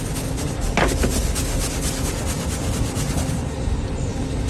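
A single sharp knock about a second in, a seasoning shaker being set down, over a low steady background rumble.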